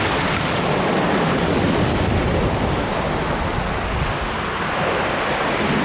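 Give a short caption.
Steady rush of creek water tumbling over rocks and cascades, an even hiss with no separate splashes.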